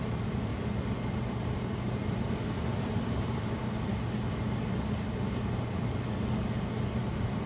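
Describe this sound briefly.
Cooling fans and liquid-cooler pump of an open gaming PC (Cooler Master case fans, Corsair all-in-one cooler, GTX 970 graphics card) running with a steady whir and a low hum.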